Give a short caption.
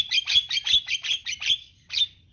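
Young Javan myna singing on and on: a fast string of sharp clicks and chattering notes mixed with harsh squawks. A few rising whistled slides come in between.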